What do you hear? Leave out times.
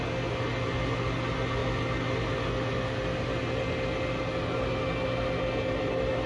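Steady electrical and mechanical hum of a powered-up Star SB-16 CNC Swiss-type lathe standing at idle, with a few held tones over an even whirring hiss.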